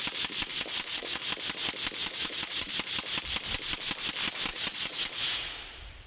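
Suppressed LMT AR-style rifle emptying a 30-round magazine in rapid fire, about five shots a second, with even spacing. After the last shot the report fades away.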